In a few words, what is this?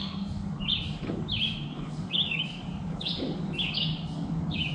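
bird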